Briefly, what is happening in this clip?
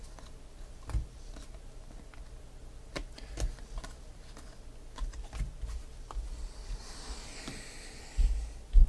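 2016 Panini Contenders football trading cards being flipped and slid through the hands, giving scattered small clicks and flicks.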